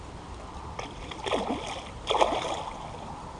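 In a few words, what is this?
fish splash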